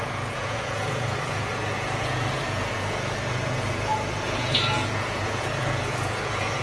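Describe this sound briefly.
Screw-press dewatering machine for spent brewery grain running steadily: a constant hum from its electric geared motor and turning screw as the wet grain is pressed.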